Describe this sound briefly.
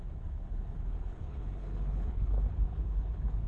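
4x4 vehicle driving over a rough dirt and gravel track: a steady low rumble of engine and tyres, with wind buffeting the microphone.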